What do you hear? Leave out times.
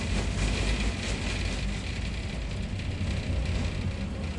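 MUV tram running along the track, heard from inside the passenger car: a steady low rumble of wheels and running gear, with a faint whine coming and going.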